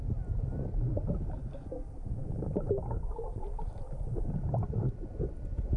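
Underwater sound through a submerged camera: a steady low rumble of water surge with gurgling and many scattered crackles and knocks.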